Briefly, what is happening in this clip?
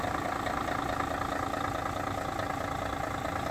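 Mercedes-Benz Actros 1848 tractor unit's V6 diesel engine idling steadily.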